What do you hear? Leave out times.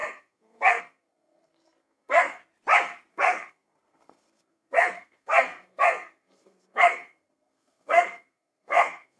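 Dog barking over and over, about thirty sharp barks in quick runs of two to five with short pauses between runs: agitated barking at a blimp flying overhead.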